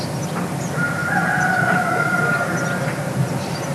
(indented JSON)
{
  "title": "Pod Lipą, Borsuki, Poland - (835d AB) Roosters in the morning",
  "date": "2021-08-21 07:20:00",
  "description": "Stereo recording of roosters calling in the morning.\nRecorded in AB stereo (17cm wide) with Sennheiser MKH8020 on Sound Devices MixPre6-II",
  "latitude": "52.28",
  "longitude": "23.10",
  "altitude": "129",
  "timezone": "Europe/Warsaw"
}